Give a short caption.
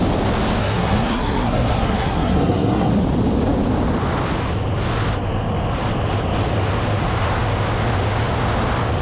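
Loud, steady rush of freefall wind buffeting a helmet-mounted camera's microphone during a skydive.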